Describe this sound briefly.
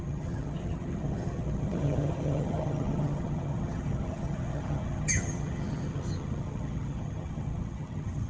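Steady low rumble of wind buffeting the microphone.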